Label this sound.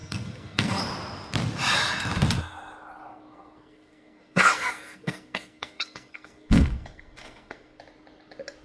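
basketball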